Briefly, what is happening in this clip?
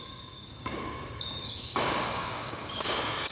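Badminton rally: a series of sharp racket hits on the shuttlecock, echoing in a large hall, with thin high-pitched squeaks between them.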